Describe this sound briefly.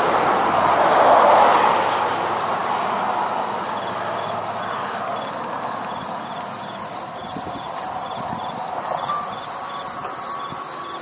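Insects chirping in a steady pulsing rhythm over the rolling of a passenger train hauled by vintage EMD F-unit diesel locomotives.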